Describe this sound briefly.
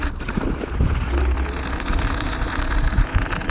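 Riding noise from an e-bike moving along a street: wind on the microphone and tyre noise on the pavement.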